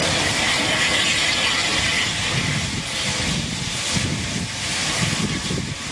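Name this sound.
steam locomotive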